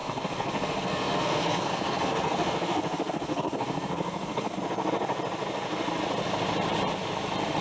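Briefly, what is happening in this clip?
Heavy-lift logging helicopter hovering overhead on a longline, its rotors and turbine engines making a loud, steady drone.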